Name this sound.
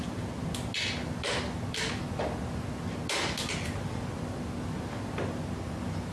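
pet door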